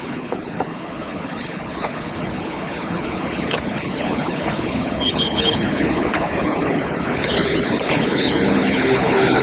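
Steady street background noise, the hum of traffic and bustle, with a few light clicks and clinks; the sound drops out briefly at the very start.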